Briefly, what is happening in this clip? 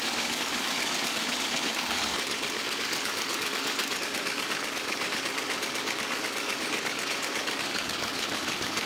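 Toko 810 small offset printing press running at speed, a rapid, steady mechanical clatter as it feeds and prints sheet after sheet.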